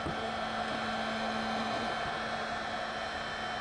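Cheap heat gun blowing steadily while it heats a solder bullet connector on a wire, with a single short click about a third of a second in.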